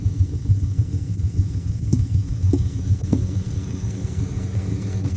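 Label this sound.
tractor engine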